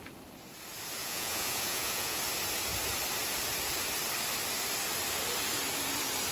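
Waterfall pouring into a pool: a steady, dense rush of falling water that swells in about half a second in and holds on evenly.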